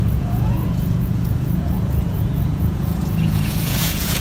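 Insects ticking rapidly and evenly in the grass, with a brief rustle of grass stems about three seconds in as a cat moves through them.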